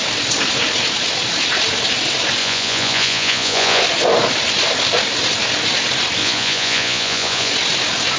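A steady, even hiss like light rain, with a few brief faint sounds clustered about four seconds in.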